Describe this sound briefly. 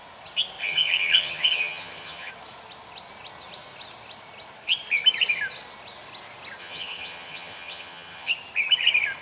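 Red-whiskered bulbuls singing.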